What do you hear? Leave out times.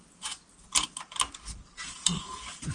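Wires being handled and bent at a metal electrical junction box: irregular rubbing and scraping with scattered small clicks of wire and hands against the box and armored cable.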